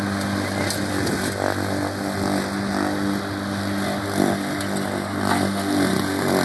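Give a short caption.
A 5 hp lawn mower engine running steadily at constant speed.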